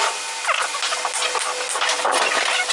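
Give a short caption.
Wooden slats knocking and clattering against each other and the bench as they are handled and fitted into a rack frame, with wood rubbing on wood.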